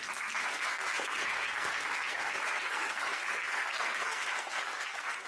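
Audience applauding, many hands clapping steadily, then cut off abruptly near the end.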